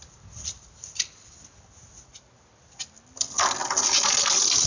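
Water gun's jet spraying and spattering against a stone wall, a loud hissing splatter that starts about three and a half seconds in after a few faint taps.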